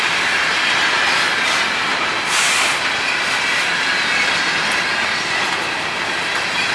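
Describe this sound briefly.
Boxcars of a freight train rolling past at steady speed, wheels clicking over the rail joints under a continuous rumble and rattle of the cars.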